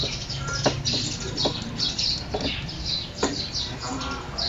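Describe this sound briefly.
Small birds chirping over and over, short high calls throughout.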